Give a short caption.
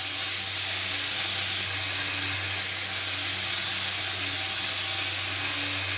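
Hot steel axe head quenched in a bucket of water, hissing in a few short bursts.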